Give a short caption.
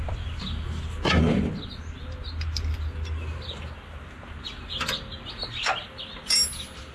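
Small birds chirping, with a few sharp metallic clinks and knocks from a combination wrench working bolts on the tractor.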